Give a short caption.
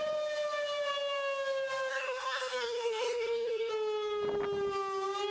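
Pole-mounted outdoor tornado warning siren sounding a wail, the tornado warning signal.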